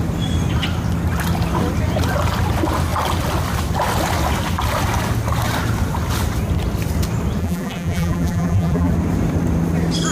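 Black bear wading through a shallow pond: faint splashing and sloshing of water, heaviest from about one and a half to four and a half seconds in, over a steady low hum. A thin high call comes in near the end.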